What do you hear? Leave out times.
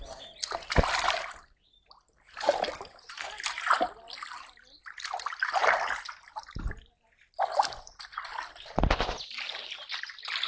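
Shallow water splashing and sloshing in irregular bursts as a steel bowl and hands are worked through it, with a few dull low thumps.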